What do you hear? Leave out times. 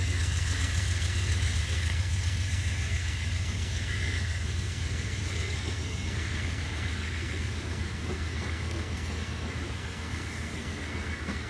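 Amtrak passenger train passing close by.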